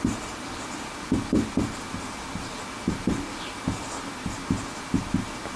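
Marker pen writing on a whiteboard: a string of faint, short, irregular strokes as letters are drawn.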